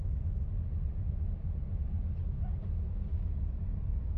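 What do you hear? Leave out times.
Ship's engines running with a steady, deep rumble, the low 'boom boom boom' of the motor carrying through the ferry.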